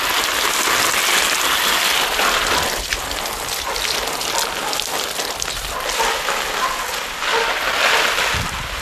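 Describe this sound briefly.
A stream of water from a garden hose splashing onto broad vine leaves and soil, a steady hiss and patter that swells and eases.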